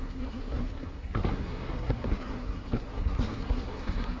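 Mountain bike ridden fast down a dirt trail: tyres rumbling over dirt and roots and the bike rattling, with sharp knocks from bumps, the loudest about a second in.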